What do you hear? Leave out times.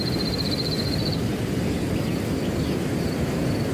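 Outdoor nature ambience.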